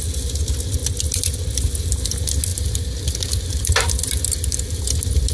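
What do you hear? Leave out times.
Wood fire crackling: logs burning over embers.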